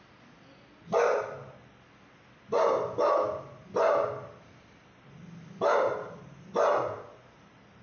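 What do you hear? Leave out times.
Pit bull barking: about a dozen short barks, some single and some in quick pairs.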